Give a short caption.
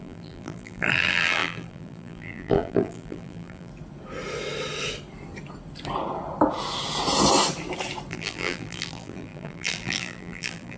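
Close-up eating sounds: chewing instant ramyeon noodles and rice.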